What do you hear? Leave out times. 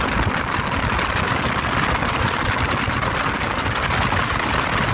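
Steady wind noise over the microphone, mixed with motorcycle engine and tyre noise at highway cruising speed.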